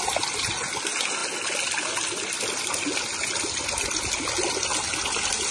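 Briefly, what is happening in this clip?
Thin water jets from spouts along a narrow brick garden water channel, falling into the water and trickling and splashing steadily.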